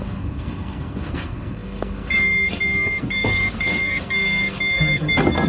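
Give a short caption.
Newag Impuls electric multiple unit rumbling as it comes to a stop.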